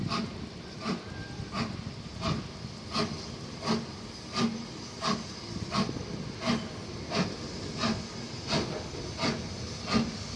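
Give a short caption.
BR Standard Class 4MT 4-6-0 steam locomotive working toward and past the listener.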